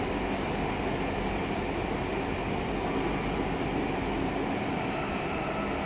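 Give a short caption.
Tokyo Metro Tozai Line subway train running through a tunnel, heard from inside the car.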